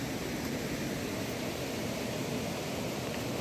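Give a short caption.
Creek water rushing over a rocky riffle: a steady, even rush.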